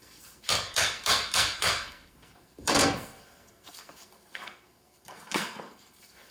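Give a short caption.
Sharp metal-on-metal knocks and clunks of tools being handled on a steel workbench.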